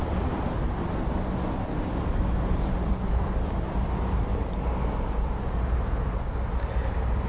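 Steady low background rumble with a faint hum, with no distinct events.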